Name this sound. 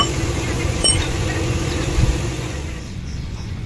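metal clink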